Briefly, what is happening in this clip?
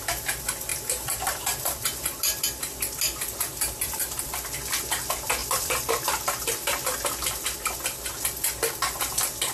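Two eggs being beaten by hand in a bowl: a fast, steady clicking of the utensil against the sides of the bowl.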